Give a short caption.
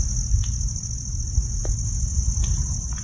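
Steady high-pitched insect chorus, with scattered faint chirps and a few sharp clicks.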